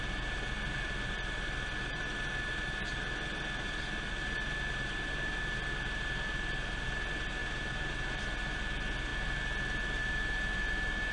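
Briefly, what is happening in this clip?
Cabin noise of a 2001 Eurocopter EC120 Colibri helicopter in flight: a steady high-pitched whine over rotor and engine rumble, heard from inside the cabin.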